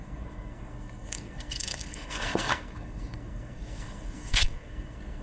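Paper sheets being handled and turned in a ring binder: a rustle of paper, a sharp click a little past the middle, and more rustling near the end.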